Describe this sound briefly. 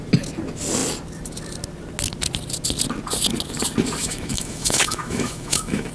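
Biting into a frozen Thin Mint cookie.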